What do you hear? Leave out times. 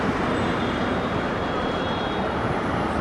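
Silence.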